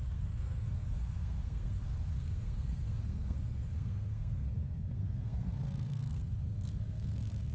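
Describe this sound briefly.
Steady low rumble of a long stream of motorcycles riding past, mixed with passing car traffic, with no break.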